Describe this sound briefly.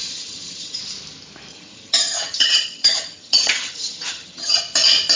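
A steel spoon stirs dry-roasted Byadgi red chillies in a hot pan with some sizzling.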